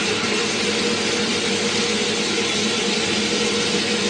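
Bathroom sink tap running steadily while a face is washed: an even rushing of water with a faint low hum under it.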